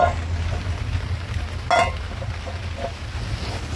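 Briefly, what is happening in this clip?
Two loud metallic clinks with a brief ring.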